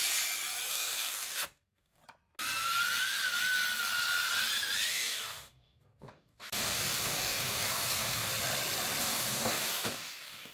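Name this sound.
circular saw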